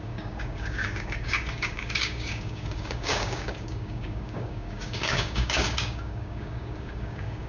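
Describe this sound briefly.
Scattered light taps and clicks as green pepper pieces are set onto a parchment-lined metal baking tray and a knife is handled on a plastic cutting board, with paper rustling now and then, over a steady low hum.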